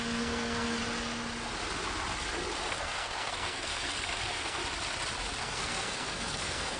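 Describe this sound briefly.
Ready-mix concrete truck and concrete pumper truck running during a concrete pour: a steady rushing noise of machinery and flowing wet concrete.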